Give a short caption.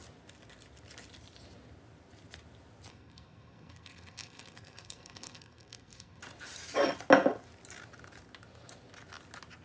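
Clear plastic salad packaging crinkling and rustling as salad leaves are lifted out with chopsticks, with light clicks against a ceramic bowl.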